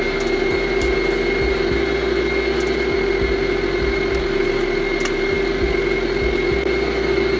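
A steady machine hum with a thin, high whine above it, and a few soft, low thumps now and then.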